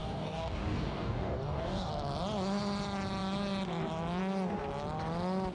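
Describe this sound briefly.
Drift car engines revving hard and sweeping up and down in pitch as the throttle is worked through slides, with tires squealing.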